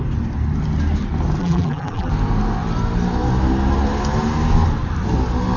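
A motor vehicle's engine accelerating, its pitch rising steadily from about two seconds in, over a low street rumble.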